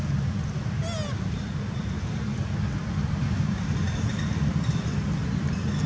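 Steady low outdoor rumble with one short, wavering high-pitched animal call about a second in.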